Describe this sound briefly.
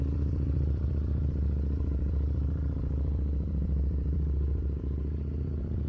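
Motorcycle riding at a steady speed.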